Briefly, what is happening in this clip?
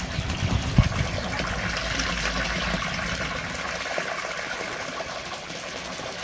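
A stream of water from a pond inlet pipe or fountain jet pouring and splashing steadily onto the pond surface.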